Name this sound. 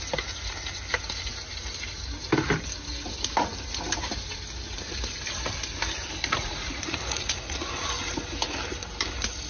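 frying food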